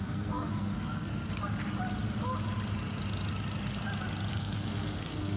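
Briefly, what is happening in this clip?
Outdoor ambience: a steady low hum with scattered short bird calls.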